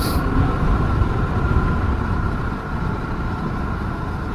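Sur-Ron Storm Bee electric motorbike riding at about 55 mph: steady wind and road rumble with a faint steady high whine from its electric drive. The noise drops a little about three seconds in as the bike eases off.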